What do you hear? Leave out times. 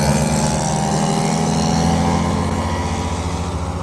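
Twin propeller engines of a large-scale radio-controlled twin-engine amphibian making a low fly-past.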